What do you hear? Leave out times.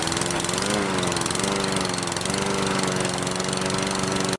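Lawn mower engine being pull-started: a few sharp pulls.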